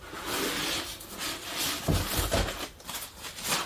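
Cardboard box and foam packing rustling and scraping as parts are lifted out of the box, with two knocks a little after two seconds in.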